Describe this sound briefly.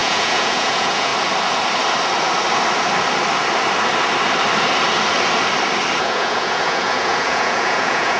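Steady rushing noise of surf breaking and washing up the shore, mixed with wind.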